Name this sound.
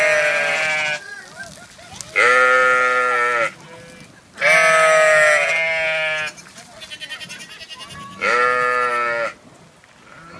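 sheep and goats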